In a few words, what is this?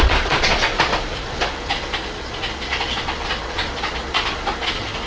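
spoon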